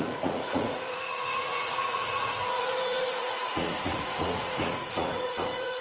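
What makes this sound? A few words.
saw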